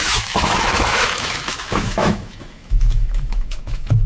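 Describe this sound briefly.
Plastic shrink wrap being slit and torn off a sealed hockey card box, with crackling and crinkling of wrap and packs in several spells.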